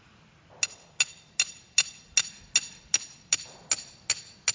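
Hammer striking the top of a steel rebar stake, driving it into compacted clay soil to make a hole. Starting about half a second in, it gives a steady run of sharp metal-on-metal blows, roughly eleven at about two and a half a second.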